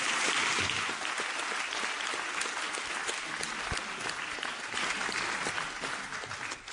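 Audience applauding and clapping as a welcome, loud at first, gradually thinning, and dying away near the end.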